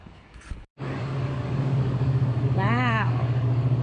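After an abrupt cut about a second in, a loud, steady low hum fills the indoor space, with one short rising-and-falling voice sound about three seconds in.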